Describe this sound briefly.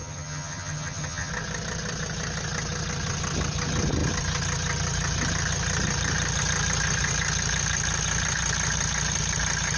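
Mercedes-Benz 300D five-cylinder turbo diesel running at idle.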